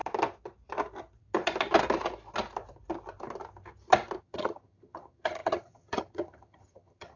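Irregular plastic clicks, taps and rustling as a vacuum cleaner filter is handled and pushed back into place in the vacuum's housing.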